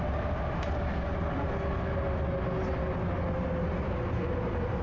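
Busan Metro Line 4 rubber-tyred light-metro train running through a tunnel, heard from on board: a loud, steady rumble of tyres and running gear, with a whine that slowly falls in pitch.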